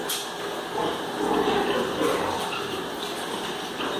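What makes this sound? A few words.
pig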